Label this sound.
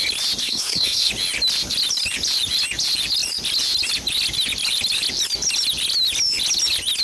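birds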